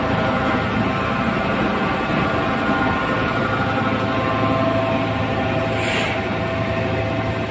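Machinery of a plastic film washing and recycling line running: electric motors and drives give a steady hum with several steady tones. A brief hiss is heard about six seconds in.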